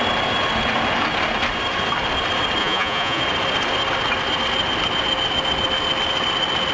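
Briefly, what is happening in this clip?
Class 20 and Class 50 diesel locomotives being shunted slowly, coupled together: a steady, high wheel squeal that sinks slightly in pitch over the rumble of the moving train.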